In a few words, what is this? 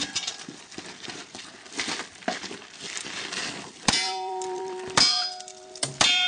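gunfire on steel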